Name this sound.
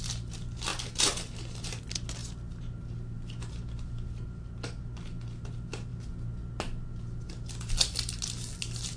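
card pack wrapper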